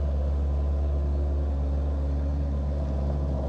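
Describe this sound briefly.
Bobcat 753 skid steer's diesel engine running steadily at raised throttle while the machine drives and turns, its loudness stepping up just as it begins.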